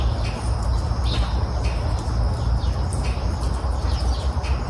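Small birds chirping in short, repeated downward notes about once a second, over a steady low rumble.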